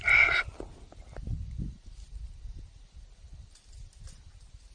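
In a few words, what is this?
footsteps in snow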